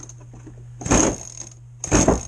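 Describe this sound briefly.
Zenoah two-stroke RC boat engine being pull-started.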